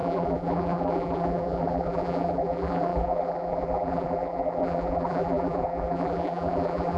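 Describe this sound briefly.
Snowmobile running at speed, its engine a loud, steady noise heard from the rider's seat.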